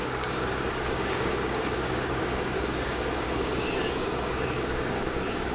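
Steady mechanical hum with a constant rushing noise, along with a few faint clicks of chopsticks against dishes.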